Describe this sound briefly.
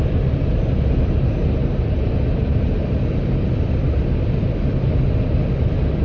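Steady low rushing noise inside the flight deck of an Airbus A320 on final approach: airflow and engine noise at constant level.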